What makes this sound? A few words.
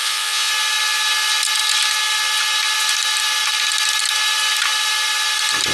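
wood rasping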